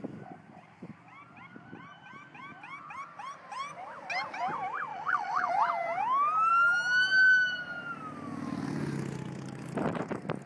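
Police car sirens passing: a fast yelp and a slower wail overlap. The wail sweeps up about five and a half seconds in and then falls away. It is followed by the low rumble of passing vehicle engines.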